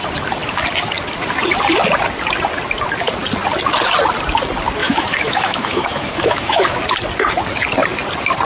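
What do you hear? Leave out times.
Small lake waves lapping and splashing softly and irregularly.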